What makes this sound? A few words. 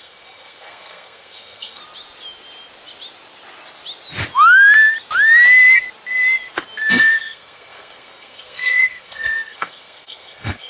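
whistling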